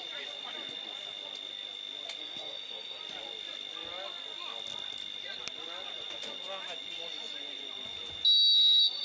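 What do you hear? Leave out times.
Players' voices call across a football pitch over a steady high-pitched whine.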